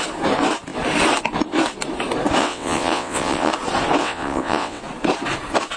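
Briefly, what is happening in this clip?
Ice chunks dusted with matcha powder being bitten and chewed close to the microphone: a dense, continuous run of sharp cracks and crunches.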